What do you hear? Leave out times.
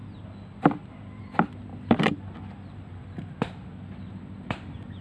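Kitchen knife slicing an eggplant on a plastic cutting board.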